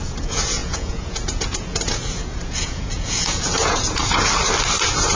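Sheets of paper rustling and crinkling as they are handled and leafed through, in short dry crackles that get busier in the second half.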